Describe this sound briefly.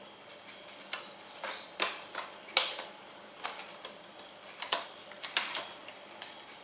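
Irregular sharp clicks and light snaps from the aluminium bottom cover of an Asus UX32VD laptop as it is prised loose by hand along its edges. About a dozen clicks.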